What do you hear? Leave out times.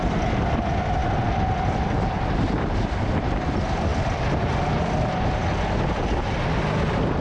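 SODI RT10 rental go-kart's engine running flat out on board, with heavy wind noise on the microphone. Its note drops as the kart slows for corners and climbs again as it accelerates out, over and over.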